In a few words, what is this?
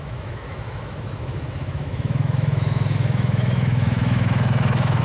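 vehicle engine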